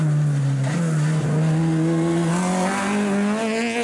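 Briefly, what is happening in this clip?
Rally car engine at high revs.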